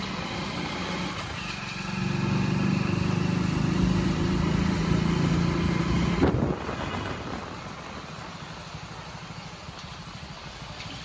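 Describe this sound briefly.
Street traffic: motor vehicle engines running.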